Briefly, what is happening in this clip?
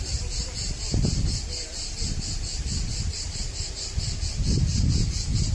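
Cicadas singing in a steady, evenly pulsing high-pitched chorus.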